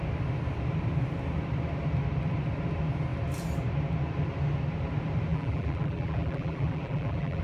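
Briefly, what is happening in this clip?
Wind tunnel fans running with air rushing over the car: a steady, unbroken drone and rush of air, heaviest in the low end.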